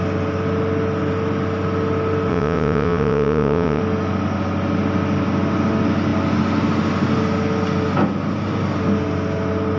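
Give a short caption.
Hitachi Zaxis 210F amphibious excavator's engine running steadily under load.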